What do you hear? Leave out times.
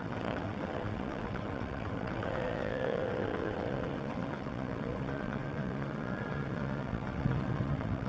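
Steady low engine drone over a background of traffic-like noise.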